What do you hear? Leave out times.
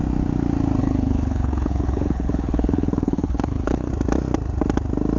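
Yamaha XT 660's single-cylinder four-stroke engine running through an aftermarket stainless steel exhaust with twin tips, heard from the rider's seat on the move.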